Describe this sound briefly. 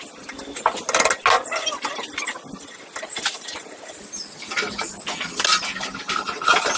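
Scattered metal clicks, taps and light scraping of hand tools and parts on an old bench drill press head being dismantled.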